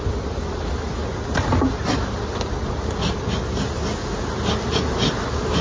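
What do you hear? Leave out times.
Honeybees buzzing in a steady hum around an opened hive, with scattered clicks and scrapes of a metal hive tool on the wooden frames and comb.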